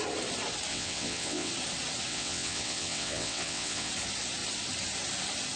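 Steady sizzling of food frying on the stove, with a few light clinks of steel kitchenware.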